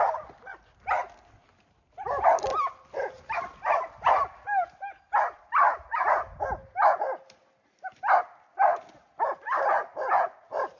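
Hunting dogs barking in a fast, steady string of about one to two barks a second, a few barks rising and falling in pitch, with brief pauses between runs.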